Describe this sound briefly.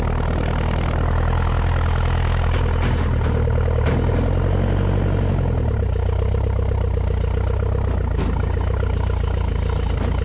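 A 1950 Ferguson TED20 tractor's four-cylinder engine, running on petrol, pulls steadily along at a low speed, heard from the driver's seat. Its note dips and rises a few times as the engine speed changes.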